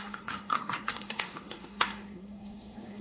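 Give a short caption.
Light clicks and scrapes of wooden craft sticks and plastic paint cups being handled, over a steady low hum.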